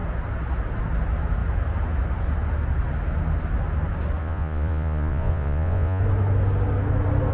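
Low, steady rumble of distant motor traffic. An engine's pitch climbs slowly over the last two seconds or so.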